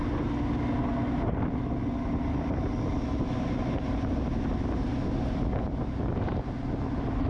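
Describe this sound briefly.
Crab boat's engine running steadily, with wind buffeting the microphone.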